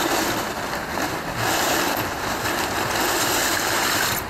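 White granular mixture poured from a plastic bag into the water-filled tank of an HHO decarbonising machine: a hissing, pattering pour that swells three times and dies down near the end.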